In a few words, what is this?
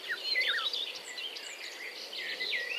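birds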